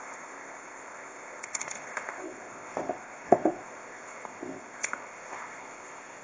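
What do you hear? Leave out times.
Handling of a gutted Ruko oval lock cylinder and its parts: scattered light clicks and taps of the metal housing and plug.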